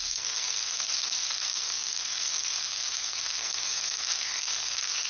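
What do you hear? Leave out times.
Ribeye steak sizzling steadily as it sears on a flat steel griddle plate.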